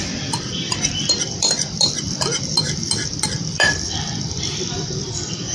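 Thin flour-and-water batter poured from a glass jug through a stainless steel mesh strainer to strain out lumps, with irregular light clinks of glass against the metal; the sharpest clinks come about one and a half and three and a half seconds in.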